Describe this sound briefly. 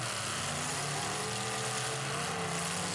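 Engines of several full-size demolition derby cars revving hard, loud and continuous, their pitches rising and falling and overlapping as the cars push against each other.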